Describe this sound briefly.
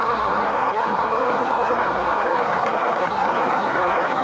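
Skateboard wheels rolling on asphalt: a steady, even rolling noise that holds at one level throughout.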